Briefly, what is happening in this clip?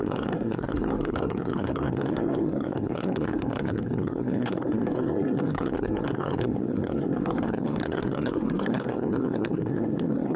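Steady wind noise on the microphone of a fast-moving road bicycle, mixed with the hiss and spray of its tyres running through shallow floodwater, with scattered small ticks.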